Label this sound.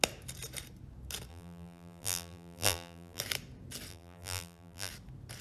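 grease gun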